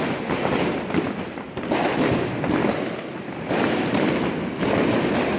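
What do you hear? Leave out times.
Dense barrage of fireworks and firecrackers going off all around.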